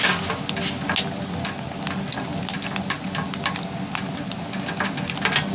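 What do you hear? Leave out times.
Wood fire crackling in a small steel tent stove, with irregular pops and snaps.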